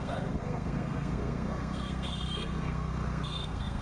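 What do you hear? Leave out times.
Motor scooter engine running steadily under busy street traffic noise while riding.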